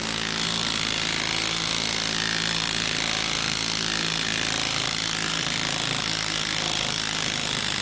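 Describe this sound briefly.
Cordless impact wrench hammering steadily as it drives the screw of a ball joint press, pushing a worn rubber suspension bushing out of a cast knuckle in one piece without burning the rubber out first.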